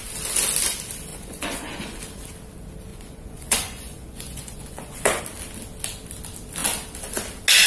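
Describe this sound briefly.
Brown packing tape being picked at, cut with scissors and torn off a cardboard parcel.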